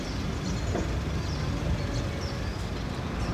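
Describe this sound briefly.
Outdoor background of a steady low rumble.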